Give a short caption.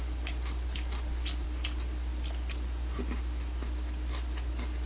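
Close-miked chewing of fried chicken.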